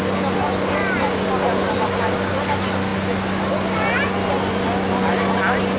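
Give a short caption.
A steady, low engine hum that does not change in pitch, with the chatter of a crowd of voices over it.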